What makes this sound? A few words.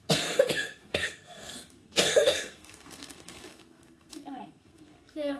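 cough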